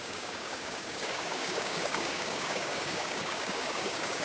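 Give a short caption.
Shallow rocky stream running steadily over stones, a constant rushing and trickling of water.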